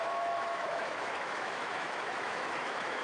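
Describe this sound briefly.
Crowd applauding steadily.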